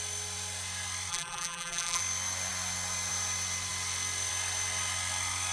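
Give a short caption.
Radio-controlled model helicopter hovering and flying low: a steady rotor hum with a thin, high-pitched whine over it.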